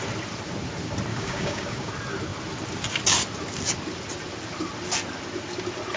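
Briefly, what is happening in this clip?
Rubber latex being scooped from a bucket with a plastic mug and poured into metal sheet trays, with splashing and trickling. A few sharp knocks of the mug against the bucket or trays.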